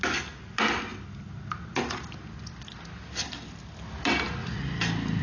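Steel ladle stirring thick masala and boiled eggs in a stainless steel kadhai, with several sharp clinks of metal on metal at uneven intervals.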